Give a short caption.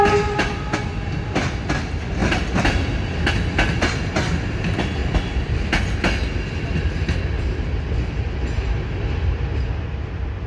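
A train running past with a steady rumble and wheels clacking over rail joints.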